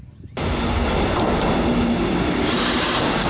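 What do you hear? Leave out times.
A train passing along a station platform: steady wheel and running noise with a low hum underneath.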